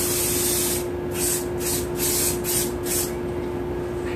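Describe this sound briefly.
Aerosol spray can spraying.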